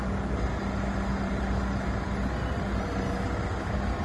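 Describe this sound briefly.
The MAN TGS 33.440 truck's straight-six diesel running steadily, driving the hydraulic pump for its Palfinger PK 18002-EH knuckle-boom crane as the boom is worked by radio remote.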